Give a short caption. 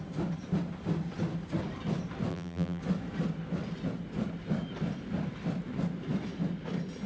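VR Hr1 'Ukko-Pekka' steam locomotive pulling away with its train.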